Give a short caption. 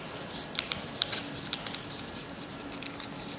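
Origami paper being folded and creased by hand: scattered crinkles and rustles of the paper, with a faint steady hum underneath.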